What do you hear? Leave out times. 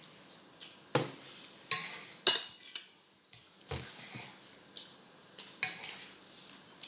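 Fork and utensils clinking and scraping against a ceramic plate while eating.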